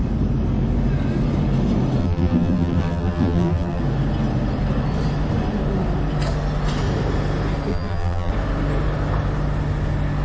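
Lisbon electric tram running with a steady low hum and rumble. The hum shifts slightly higher about five seconds in, and two sharp clicks follow about a second later.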